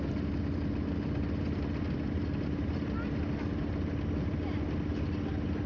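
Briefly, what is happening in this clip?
Steady engine drone and road noise heard from inside a moving vehicle, a constant hum that holds one pitch.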